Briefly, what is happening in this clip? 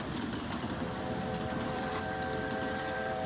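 A 7½-inch gauge ride-on model train running along the track.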